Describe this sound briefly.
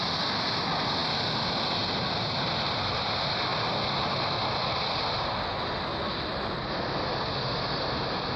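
Boeing 767 freighter's twin turbofan engines just after touchdown.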